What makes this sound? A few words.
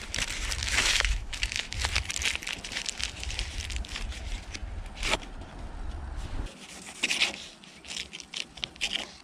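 aluminium foil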